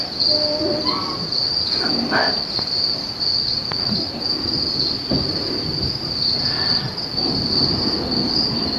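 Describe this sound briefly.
Crickets chirring in one steady high trill, with faint voices now and then in the background.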